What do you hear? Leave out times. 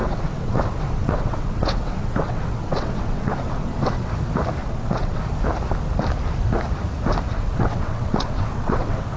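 Footsteps on a paved street at a steady walking pace, with a low steady rumble underneath.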